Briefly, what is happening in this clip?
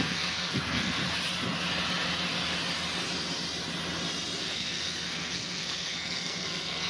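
Cat D7E LGP waste-handler crawler dozer's diesel engine idling steadily.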